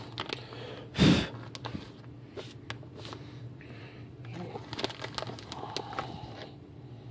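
Crinkling and crackling of a plastic snack bag of cookies being handled and opened, in irregular bursts, with one short, louder rush of noise about a second in.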